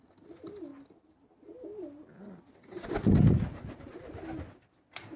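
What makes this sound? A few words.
dove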